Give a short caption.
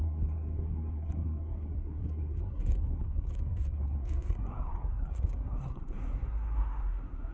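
Car driving in city traffic, heard from inside the cabin: a steady low engine and road rumble with scattered sharp clicks.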